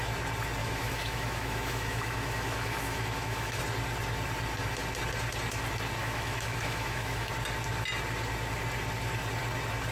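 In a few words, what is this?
hum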